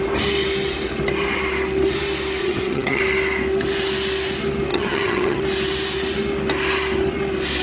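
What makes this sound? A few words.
breathing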